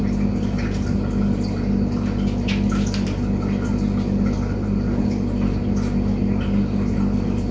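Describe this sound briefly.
A steady low hum with faint dripping or trickling water and scattered light ticks.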